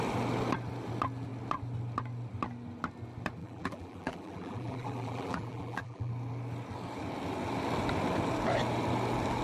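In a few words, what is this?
cooking pot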